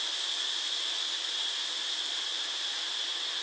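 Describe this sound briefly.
A steady, high-pitched hiss with no distinct events, running evenly throughout.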